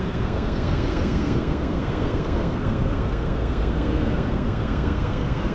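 Steady wind rush buffeting the camera microphone on a moving Yamaha Serow 250 motorcycle, with the bike's single-cylinder engine running underneath.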